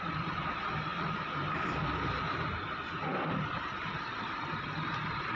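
Wheat thresher running, a steady mechanical hum with a thin high whine over it. A louder whoosh comes about one and a half seconds in, a fainter one a second and a half later, and another near the end.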